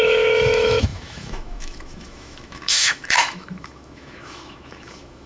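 A telephone ringback tone through a phone's speaker, one steady ring that stops about half a second in, as an outgoing call rings at the other end. About two and a half seconds in, a brief burst of noise and then a sharp click.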